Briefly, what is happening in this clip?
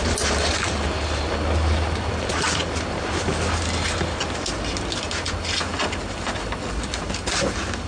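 Brown masking paper and masking tape being handled and pressed down by hand.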